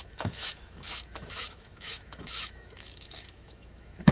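Ratchet clicking in repeated short strokes, about two a second, as it turns a spark plug socket on an extension to loosen a spark plug in a 2.4 L Tigershark engine. A single loud knock comes near the end.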